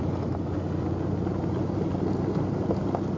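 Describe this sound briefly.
Truck being driven along a gravel road: a steady engine hum under the rumble of tyres on gravel, with occasional light clicks and rattles.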